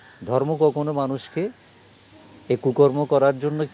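A man speaking Bengali in two phrases, with a pause of about a second between them. A faint, steady high-pitched whine runs beneath.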